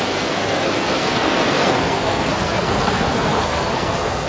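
Water rushing steadily through an open canal lock gate, an even watery rush.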